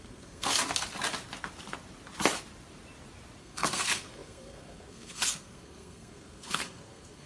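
A small puppy pouncing and hopping about, making a run of short, sharp noisy bursts, about six in all and roughly a second or so apart.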